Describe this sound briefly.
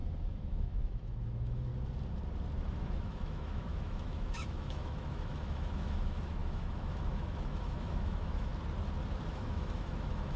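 Inside the cabin of a Volkswagen Caddy V van with a 2.0 TDI four-cylinder diesel, driving on a wet road in heavy rain: a steady low rumble of engine and tyres with an even hiss of rain and water spray.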